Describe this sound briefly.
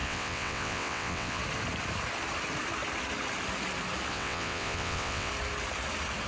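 Steady rushing of running water from a stream.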